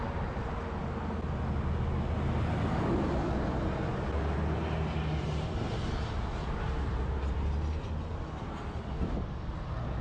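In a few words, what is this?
truck engine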